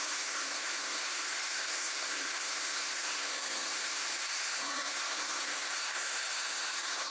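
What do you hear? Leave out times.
Table saw running and cutting slots into a pine board held upright in a tenoning jig, with the blade's pitch dipping and recovering as it takes the load of the cut.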